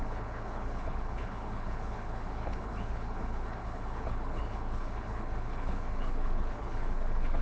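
Steady low rumble inside the cabin of a stopped car in a blizzard, picked up by a dashcam, with a few faint ticks; it swells louder for a moment near the end.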